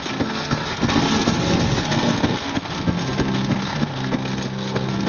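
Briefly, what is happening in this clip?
Vintage stationary engines running, with the clatter of belt-driven machinery.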